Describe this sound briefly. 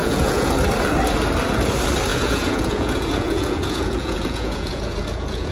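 New York City subway train noise.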